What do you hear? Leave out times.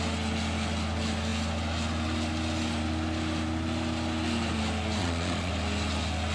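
Engine of a Lebanon silage processor running steadily under load as the machine chops standing corn and blows the silage into a wagon. Its pitch sags briefly now and then as it takes the crop.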